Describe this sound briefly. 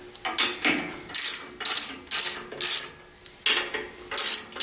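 Hand socket ratchet clicking in repeated short runs of strokes as bolts are tightened into a cast-iron bandsaw casting.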